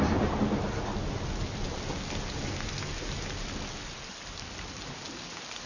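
A thunderclap breaks at the start and rumbles away over about five seconds as heavy rain suddenly pours down. The steady hiss of the downpour carries on after the thunder fades.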